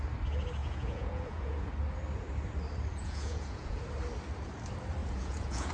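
Outdoor ambience with steady wind rumble on the microphone, a faint low wavering bird call repeating through, and a few faint high chirps.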